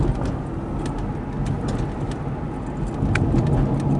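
Road and engine rumble of a moving car heard from inside the cabin, steady and low, with light scattered clicks and rattles and a short squeak about three seconds in.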